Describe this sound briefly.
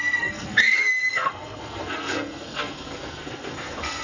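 A dog whining and yelping.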